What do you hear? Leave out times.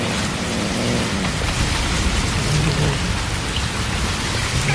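Several cats chewing and tearing raw fish, a wet smacking and crunching, with short low growls coming and going as they eat side by side.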